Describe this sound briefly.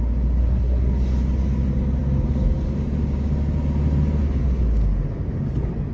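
Car driving, heard from inside the cabin: a steady low engine and road rumble that swells and eases several times.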